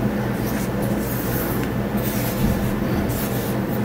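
Small wooden letter tiles being slid and shuffled across a wooden tabletop by hand: a few faint, short scraping strokes at irregular moments, over a low steady hum.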